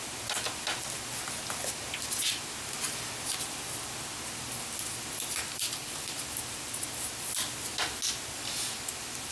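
Paper planner stickers being handled: short, sharp paper clicks and crinkles at irregular intervals as stickers are peeled from their sheet and pressed onto the page.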